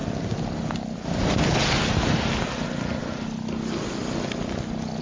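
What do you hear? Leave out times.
A cat purring steadily and softly.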